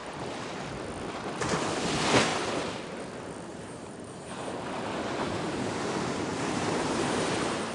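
Shallow beach surf breaking and washing in around the legs: two waves, the first building to a sharp crash about two and a half seconds in, the second a longer swelling wash from about four and a half to seven and a half seconds in.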